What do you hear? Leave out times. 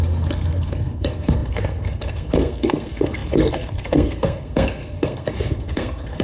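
Welsh corgi eating from a plastic slow-feeder bowl: chewing and crunching, with many short clicks and knocks of teeth and food against the bowl.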